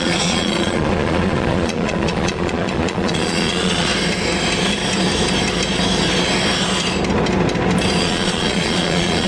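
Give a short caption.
Forge fire under a forced-air blast.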